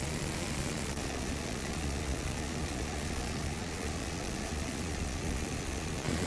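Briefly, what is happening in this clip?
Floodwater rushing through open dam spillway gates: a steady, dense rush of white water with no distinct events.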